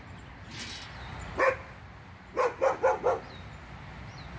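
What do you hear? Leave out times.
A dog barking off and on, single barks and quick runs of three or four, with a steady low rumble underneath.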